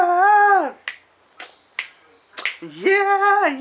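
A man vocalizing a long drawn-out, wavering note that falls away about a second in, followed by four sharp clicks spread over the next two seconds, then a shorter vocal note near the end.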